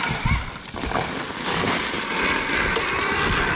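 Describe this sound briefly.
2023 KTM Freeride E-XC electric dirt bike ridden along a wooded dirt trail. There is no engine, only tyres rolling over leaf litter and dirt, chain and chassis rattle, and knocks over bumps. A high whine from the electric motor comes and goes.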